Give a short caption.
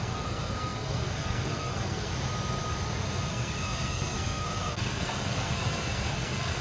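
Steady outdoor background rumble with a faint, steady high tone over it.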